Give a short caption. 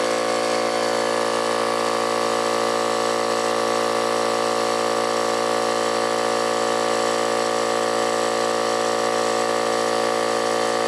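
Brute 10-gallon portable air compressor running steadily, its electric motor and pump filling the tank.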